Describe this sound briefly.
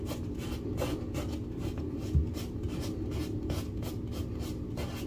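A fingertip rubbing back and forth over a small filled hole in a drywall wall.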